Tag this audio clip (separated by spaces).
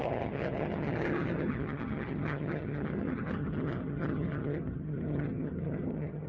aircraft aviation F16 fighter jet military plane